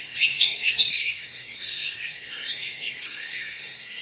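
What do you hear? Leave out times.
A chorus of many birds chirping and singing at once: dense, overlapping high chirps and trills, dipping a little in places.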